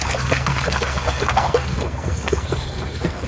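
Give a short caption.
A dog wading and splashing through a shallow stream, with water sloshing and trickling around its legs.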